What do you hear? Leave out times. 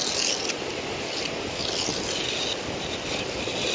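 Steady rushing beach ambience of wind and surf, holding level throughout with no distinct events standing out.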